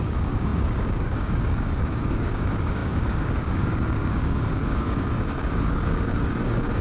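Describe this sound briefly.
Royal Enfield Interceptor 650's 648 cc parallel-twin engine accelerating hard at full throttle through the gears.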